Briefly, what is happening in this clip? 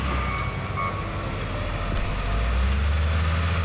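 John Deere 624J wheel loader's diesel engine working under load, its revs rising and falling as it digs into a dirt pile and carries the bucket.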